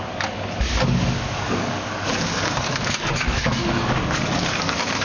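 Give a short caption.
Doypack pouch-packaging machine running.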